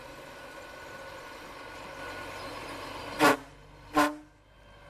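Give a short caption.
Loaded Scania truck's diesel engine running.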